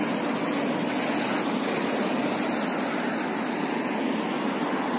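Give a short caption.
City street traffic: a steady hiss of road noise.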